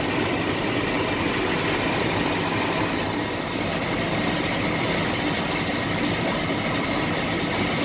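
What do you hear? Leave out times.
Steady cabin noise of a Bell 206 helicopter in cruise flight: its turboshaft engine and rotors running as a dense, even rumble with a steady high whine over it.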